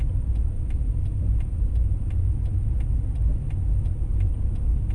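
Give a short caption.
Car being driven.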